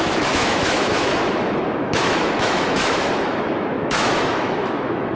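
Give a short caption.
Several shotguns fired at ducks in a volley.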